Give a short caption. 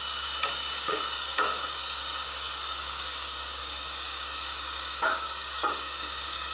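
KiHa 47 diesel railcar idling with a steady low hum.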